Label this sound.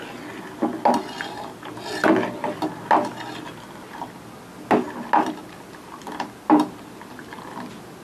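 ladle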